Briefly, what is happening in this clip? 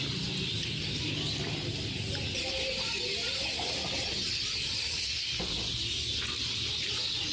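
Rural outdoor ambience: a steady high-pitched chorus of birds and insects.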